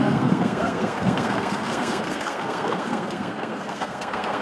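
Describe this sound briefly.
Outdoor ambience of wind buffeting the microphone, with indistinct voices of people nearby.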